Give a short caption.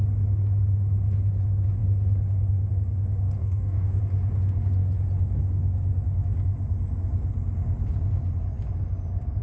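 Bus engine running with road noise, heard from inside the moving bus.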